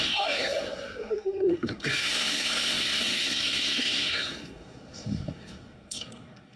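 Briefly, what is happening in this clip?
Electric screwdriver with a T8 Torx bit backing out the iMac's bottom screws, running in short bursts with pauses between.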